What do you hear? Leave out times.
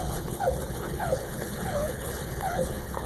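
Newborn puppies squeaking and whimpering faintly while they nurse.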